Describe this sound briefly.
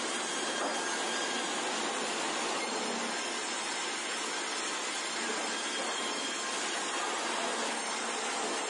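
Sawmill saw machine running steadily as a squared timber feeds through it and is cut: a loud, continuous noise with a few faint knocks.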